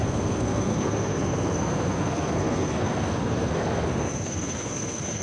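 Helicopter noise, a steady dense rushing drone with a constant high whine on top. It eases slightly about four seconds in.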